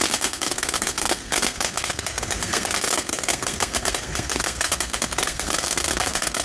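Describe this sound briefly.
Firework fountain (Top Gun "Flush It!") burning with dense, rapid crackling and popping.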